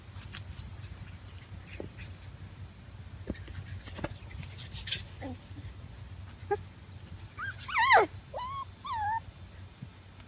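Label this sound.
puppy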